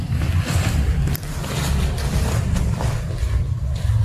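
Nylon fabric of a pop-up cat play tunnel rustling and crinkling in irregular scratches as a cat paws and scrambles at it, over a steady low rumble.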